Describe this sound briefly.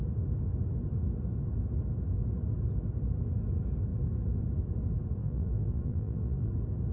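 Steady cabin rumble of a Swiss Airbus A220-300, the sound of its Pratt & Whitney geared turbofan engines and airflow heard from inside the cabin, with faint steady whine tones above the low rumble.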